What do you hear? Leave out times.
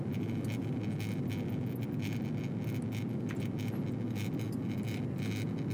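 Steady cabin noise of a jet airliner in flight: a low, even roar of engines and airflow, with light clicking and rattling throughout.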